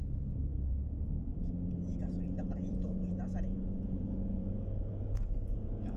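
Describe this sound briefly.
Car engine and road noise heard from inside the cabin while driving, a steady low rumble.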